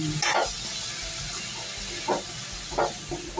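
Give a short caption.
Metal spatula stirring chopped cluster beans through hot oil and spices in a metal kadhai, over a steady sizzle. The spatula scrapes against the pan several times.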